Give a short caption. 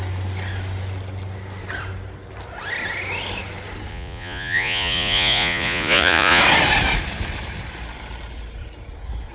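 Brushless motor of an Arrma Notorious RC truck (Spektrum Firma 4074 2050Kv on 6S) whining as the truck accelerates in bursts across grass, its pitch rising with each run.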